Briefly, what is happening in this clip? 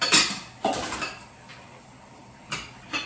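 Dishes and a kitchen cabinet being rummaged through for a dish: a series of separate knocks and clinks.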